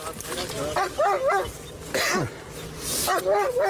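Police K9 dog barking in two quick runs of short, sharp barks, with a brief rushing noise between them.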